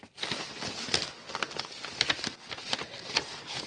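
Paper card stock and cellophane wrapping being handled: a quick run of small crackles, clicks and rustles.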